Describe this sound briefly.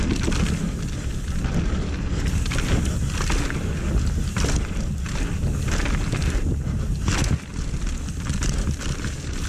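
Mountain bike riding fast down a dirt forest trail: steady wind rumble on the camera's microphone with tyre noise on dirt, and frequent sharp knocks and rattles as the bike hits roots, bumps and boardwalk planks.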